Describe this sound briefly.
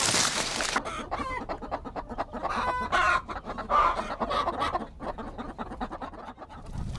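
A flock of chickens clucking.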